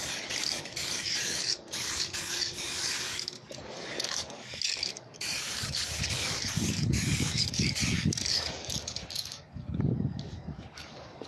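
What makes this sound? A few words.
spray can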